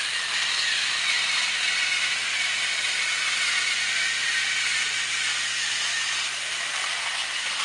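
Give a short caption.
Battery-operated Thomas TrackMaster toy train running steadily along its plastic track, its small gear motor and wheels making a continuous mechanical whir.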